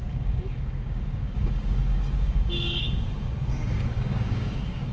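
Steady low rumble of a car's engine and road noise heard from inside the cabin while driving, with a short vehicle horn toot about two and a half seconds in.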